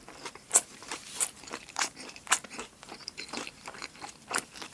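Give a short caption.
Close-miked chewing of a crunchy mouthful.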